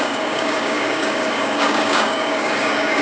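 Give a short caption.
Benchtop drill press running while a 1/4-inch twist bit is eased into a flame-cut steel plate: steady motor and spindle hum, with a few brief scrapes as the bit cuts.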